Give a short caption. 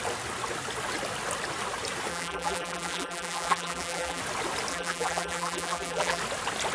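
Small pondless waterfall running: water falling in a thin sheet down faux-rock steps and splashing into a stone bowl that overflows onto pebbles, a steady splashing trickle.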